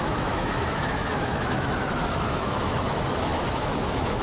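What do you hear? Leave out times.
Storm wind and heavy breaking seas making a steady loud rush.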